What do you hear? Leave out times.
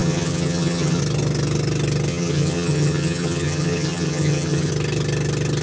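Outrigger motorboat (bangka) engine running steadily under way, a loud constant drone that holds one speed throughout.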